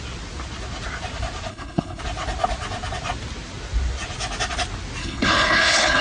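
Mostly near silence, with faint scratching of a paintbrush on paper. Near the end there is a click, then about a second of louder rustling.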